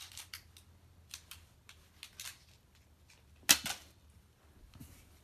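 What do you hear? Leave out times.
Scattered sharp clicks and light knocks on a wooden floor.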